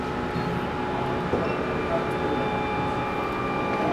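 Steady machine hum of an SMD LED rework station running, with a few faint steady tones over it.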